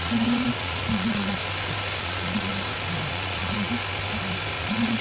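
Hot-air rework gun blowing a steady hiss over a low fan hum, heating the shorted HDMI IC so it can be lifted off the circuit board.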